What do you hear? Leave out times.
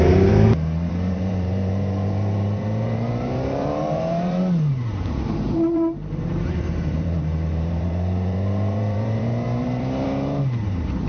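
Suzuki GSX-R600 inline-four sport-bike engine accelerating under way. The revs climb steadily in each gear, with three upshifts that each bring a brief drop in pitch.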